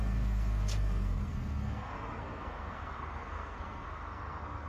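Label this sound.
traffic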